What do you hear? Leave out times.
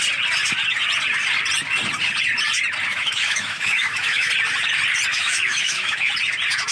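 A flock of budgerigars chattering and squawking, many birds calling at once in a dense, continuous babble.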